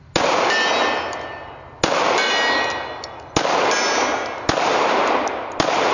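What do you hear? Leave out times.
Five 9mm pistol shots from a Glock 19.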